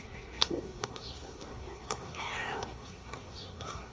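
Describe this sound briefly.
Close-up eating by hand: wet chewing, lip smacks and mouth clicks as mouthfuls of rice and fish are eaten.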